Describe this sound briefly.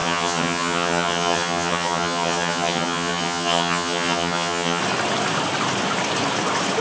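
Steady rain falling and dripping.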